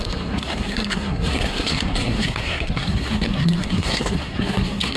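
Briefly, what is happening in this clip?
Footsteps crunching over shell-strewn sand and marsh grass: a dense, irregular run of crisp crunches and crackles.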